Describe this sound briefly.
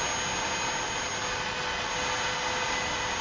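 Bobs E3 desktop CNC router's spindle running with a steady high whine as its V-bit carves star outlines into wood, the pitch dipping slightly a few times as the bit takes load.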